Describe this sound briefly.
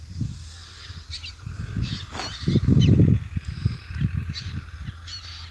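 Birds calling around farmland.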